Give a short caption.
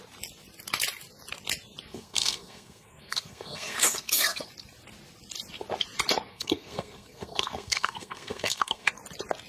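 Close-miked eating sounds: shells of large red prawns cracking and snapping as they are peeled by hand, with wet chewing of the prawn meat. Many short, sharp crackles.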